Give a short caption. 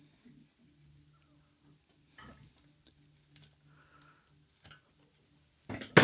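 Tools and parts being handled on a workbench.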